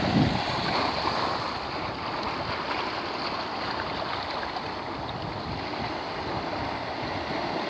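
Shallow seawater washing over sand and rock, a steady hiss of small waves, with wind buffeting the microphone in the first half second.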